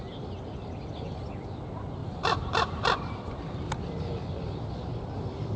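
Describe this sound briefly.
Common raven calling in quick runs of short croaks.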